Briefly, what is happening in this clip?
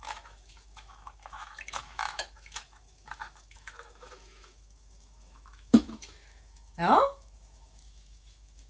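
Soft squishing of wet yarn and small clicks and taps as a plastic cup pours dye into it and presses it down in a stainless steel pot.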